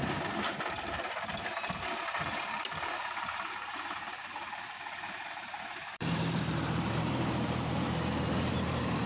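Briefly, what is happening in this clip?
Tractor diesel engine running steadily under load while it pulls a rotary tiller through a flooded paddy field.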